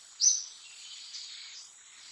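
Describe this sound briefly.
Forest ambience: a steady, high insect drone.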